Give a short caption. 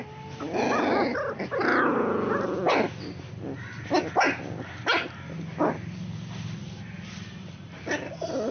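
A litter of young puppies play-fighting, growling with short sharp yaps and a few whimpering cries scattered throughout.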